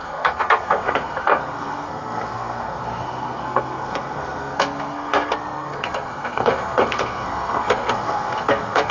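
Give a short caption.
Irregular sharp metallic clicks and taps of a folding key set fitted into a bolt on a pickup's steel tailgate and being turned by hand. A faint tone slowly glides up and down in the background.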